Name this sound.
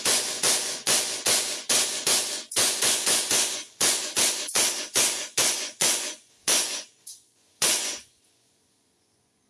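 airsoft pistol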